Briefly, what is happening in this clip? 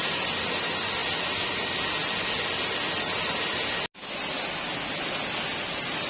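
Steady, loud din of snack-factory production machinery, a dense even roar with a high hiss on top.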